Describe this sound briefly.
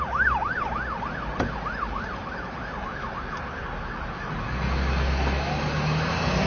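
A vehicle's engine and road noise hum low.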